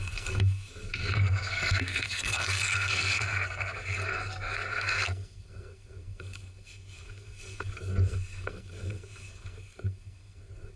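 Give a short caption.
Tall dry grass and brush swishing and scraping against the camera as someone pushes through thick cover, with a few sharp knocks.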